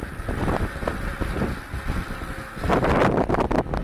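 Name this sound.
wind noise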